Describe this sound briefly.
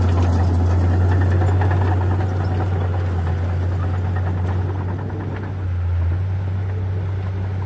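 Komatsu D37P crawler bulldozer's diesel engine running under work load with a steady low drone.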